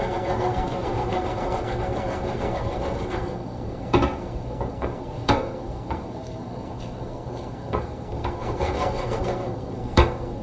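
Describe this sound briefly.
Silicone spatula stirring and scraping scrambled eggs around a hot nonstick pan, a soft steady rubbing.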